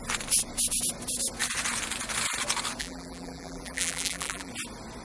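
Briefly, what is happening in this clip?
Aerosol spray paint can hissing in a series of short bursts.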